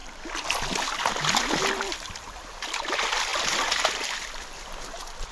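Trout stream water running, with irregular splashing.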